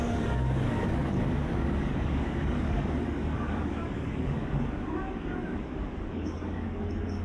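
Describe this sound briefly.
JR Central KiHa 25 diesel railcar pulling out of the station.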